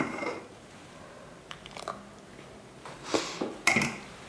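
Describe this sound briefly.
A metal ladle clinking against a stainless steel pot and ceramic dishware as broth is served, with a mug on its saucer being set down on the counter: a handful of separate clinks and knocks.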